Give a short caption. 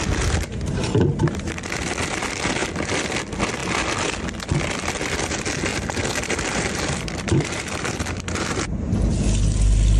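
Steady crackling and rustling of a thin plastic rice-vermicelli bag being torn open and handled.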